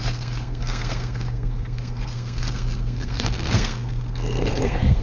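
Irregular rustling and scraping of a styrofoam packing insert and plastic wrap being handled during unpacking, over a steady low hum.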